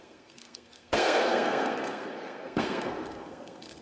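Forward's Walloping Wolverine 500-gram firework cake firing: two sharp bangs about a second and a half apart, each trailing off over a second or more.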